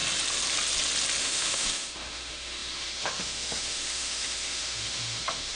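Shrimp deep-frying in a pot of hot oil: a steady bubbling sizzle that drops in level about two seconds in. A few light clicks of metal utensils sound over it.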